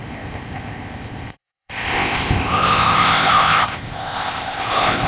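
A car on an ice-covered street, its engine running and its tires spinning and hissing on the ice. The sound cuts out briefly about one and a half seconds in, then comes back louder with a wavering whine.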